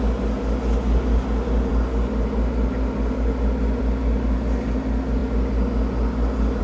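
Embraco hermetic reciprocating refrigeration compressor running with a steady low hum, working normally and pulling the suction line cold enough to frost white.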